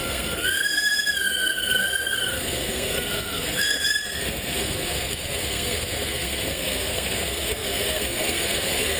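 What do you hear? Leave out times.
Steam locomotive 33-037, an ex-German class 52 2-10-0, running along the line, heard close beside the engine as a loud, steady noise.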